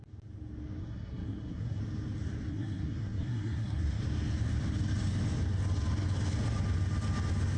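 Approaching Norfolk Southern freight train with four diesel locomotives: a deep, low rumble grows steadily louder as it nears the grade crossing, with a repeating ringing from the crossing bell.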